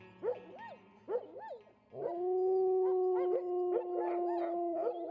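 Sled dogs in harness yipping and barking in short rising-and-falling yelps; about two seconds in, one dog breaks into a long, steady howl that holds for about three seconds while the others keep yipping over it.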